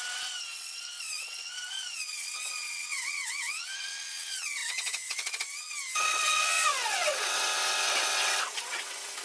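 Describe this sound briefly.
Handheld plunge router's motor running with a high whine that dips and wavers in pitch as it cuts a slot in wood.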